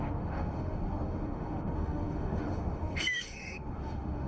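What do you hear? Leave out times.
Steady low road and engine rumble heard inside the cabin of a moving car.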